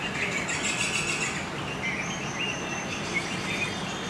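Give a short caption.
Songbirds chirping in short, scattered phrases over a steady background hiss.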